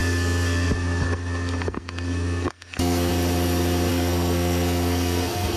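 Tormach 1100 CNC mill machining a soft jaw with an end mill under flood coolant: a steady low hum with a hiss, a few sharp clicks a little after half a second in, and a brief cut-out just before two and a half seconds in.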